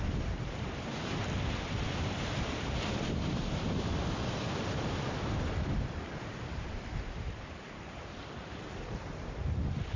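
Sea waves breaking and washing up a pebble beach, with wind buffeting the microphone. The surf eases for a few seconds past the middle and surges again near the end.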